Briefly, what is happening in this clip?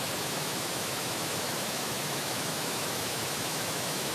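Waterfall's steady rushing roar of falling water, an even hiss that holds unchanged throughout.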